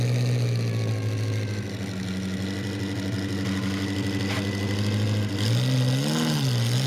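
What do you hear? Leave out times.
Vintage racing car engines running.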